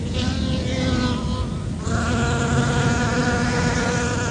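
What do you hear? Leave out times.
Honeybee buzzing in flight, a faint steady hum that wavers in pitch and fades briefly a couple of times before picking up again.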